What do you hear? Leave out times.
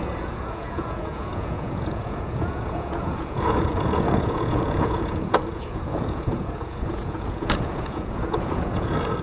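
Low rumble of wind and motion on a moving action camera's microphone.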